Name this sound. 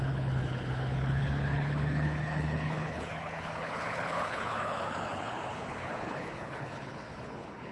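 bus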